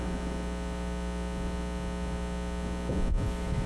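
Steady electrical mains hum in a microphone feed, with a brief low thud a little after three seconds as the lectern microphone is handled.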